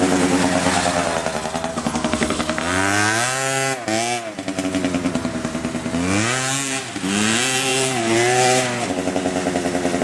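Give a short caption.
Small two-stroke youth ATV engine revving up and falling back again and again as the throttle is opened and closed, with stretches of steadier running in between.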